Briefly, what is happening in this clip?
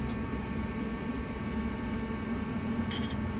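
Light clinks of cutlery and crockery on a wooden table.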